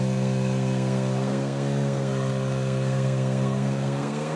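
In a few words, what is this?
fire pump engine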